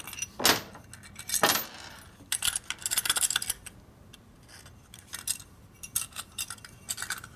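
Small metal carburetor parts clicking and clinking as the float bowl of a Linkert carburetor is taken apart by hand and its pieces are set down on a metal workbench, with two louder knocks about a half and one and a half seconds in.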